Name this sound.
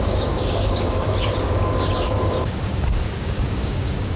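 bird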